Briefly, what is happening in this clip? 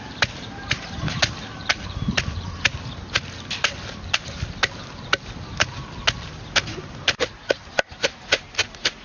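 Wooden pestle pounding red chillies and garlic in a wooden mortar.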